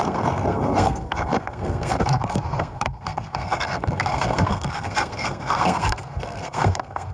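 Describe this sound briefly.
Rumbling wind on the microphone of a panoramic camera rig hanging from a tethered balloon, with frequent knocks and scrapes from the rig as it swings on its lines.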